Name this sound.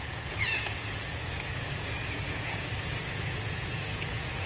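outdoor ambience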